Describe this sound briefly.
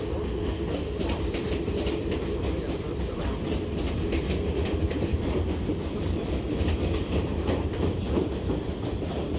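New York City subway train of R46 cars rumbling along the platform track, with a steady clatter of wheels over rail joints and some wheel squeal.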